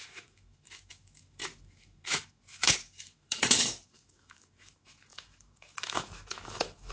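Padded mailer envelope being handled and torn open: separate short rustles and rips of paper and plastic, the loudest about two and a half and three and a half seconds in, then quicker crinkling near the end.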